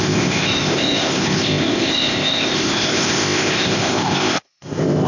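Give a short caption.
A motor vehicle engine running with a steady, low hum.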